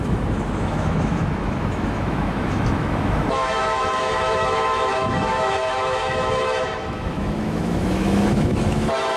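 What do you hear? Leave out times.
Diesel locomotive horn on an approaching CSX freight led by EMD SD70MACs, sounding the grade-crossing signal.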